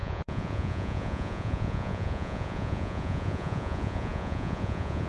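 Steady rushing of water over Niagara's Horseshoe Falls and the churning river at its brink. The sound cuts out for an instant just under half a second in.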